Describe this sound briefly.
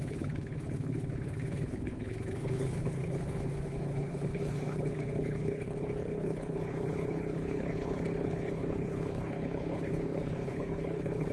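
The Aerolite 103 ultralight's two-stroke engine and pusher propeller, running steadily at low power just after starting.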